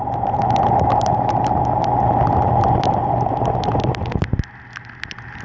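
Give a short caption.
A Freightliner dump truck's Cummins N14 diesel engine running.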